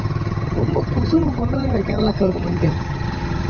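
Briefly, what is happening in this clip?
Motorcycle engine running steadily at low riding speed.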